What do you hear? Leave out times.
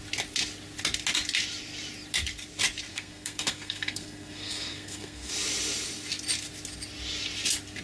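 Penknife blade scraping and picking hardened, oil-soaked felt out of a metal lathe bed wiper holder: irregular scratches and small sharp clicks of blade on metal.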